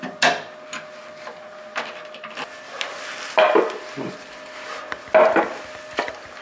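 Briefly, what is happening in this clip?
Wooden pieces knocking and clattering: a dozen or so sharp knocks at uneven intervals.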